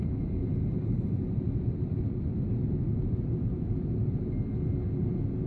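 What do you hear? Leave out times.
Airliner cabin noise: a steady, dense rumble of engines and rushing air heard from inside the passenger cabin, with a faint engine hum riding on top.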